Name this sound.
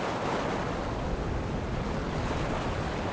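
wind and waves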